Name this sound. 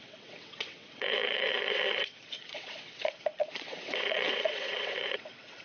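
telephone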